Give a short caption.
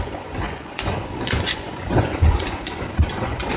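Handling of a Canon A-1 film SLR by cotton-gloved hands.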